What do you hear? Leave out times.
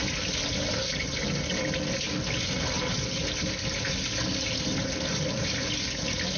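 Kitchen faucet spray head running steadily, water splashing over hands and a frog into a stainless steel sink.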